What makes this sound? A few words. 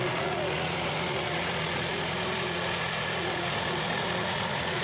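backhoe engine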